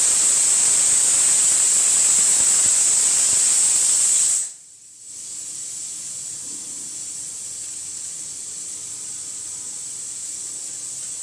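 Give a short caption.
Stovetop pressure cooker with dal inside, letting off steam as pressure builds.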